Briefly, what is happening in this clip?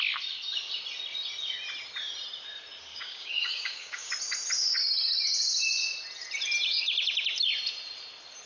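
An owl hooting.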